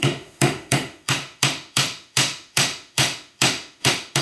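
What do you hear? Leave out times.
Hammer blows driving a 1.5-inch aluminium rod down into a hole drilled in a wooden jig block.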